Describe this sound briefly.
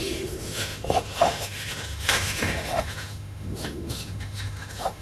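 A sheet of paper being handled and folded on a tabletop: faint rustling, sliding and light scratching as the folded paper triangle is brought over for a soft, unpressed marking crease.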